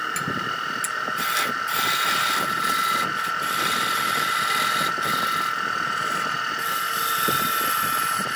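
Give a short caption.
Wood lathe running with a steady whine while a hand-held turning tool scrapes and cuts the spinning wood of a tiered fruit dish, with irregular rasping and ticking from the cut.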